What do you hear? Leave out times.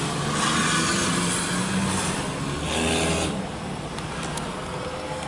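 A pickup truck drives past close by.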